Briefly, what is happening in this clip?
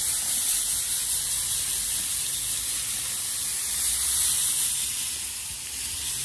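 Chicken drumsticks sizzling on a hot charcoal grill grate as a spray nozzle mists liquid over them.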